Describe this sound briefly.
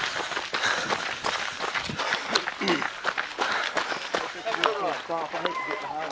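Running footsteps on a dirt trail, heard as a run of irregular thuds and crackles, with the handheld camera knocking and rubbing as it jolts along.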